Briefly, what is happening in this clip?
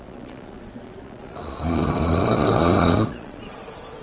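A man snoring while asleep sitting up.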